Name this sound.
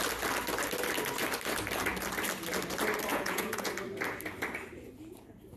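applause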